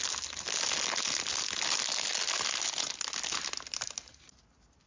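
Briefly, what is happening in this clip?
Plastic snack wrapper of a packaged croissant crinkling and tearing as hands handle it and pull it open.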